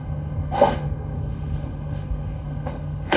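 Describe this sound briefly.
Makruk (Thai chess) pieces clacking down on the board as the red horse is moved.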